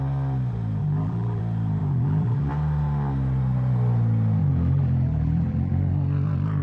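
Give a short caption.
Skoda Fabia R5 rally car's turbocharged 1.6-litre four-cylinder engine idling steadily.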